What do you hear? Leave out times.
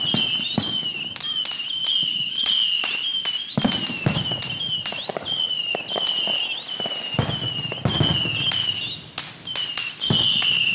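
Fireworks show.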